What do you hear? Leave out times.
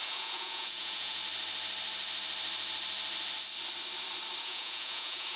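A few loud knocks.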